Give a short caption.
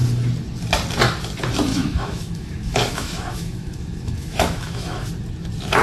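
Kitchen knife cutting a green bell pepper on a wooden cutting board.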